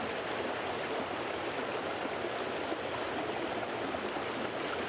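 Fast-flowing floodwater rushing and churning: a steady, even wash of water noise.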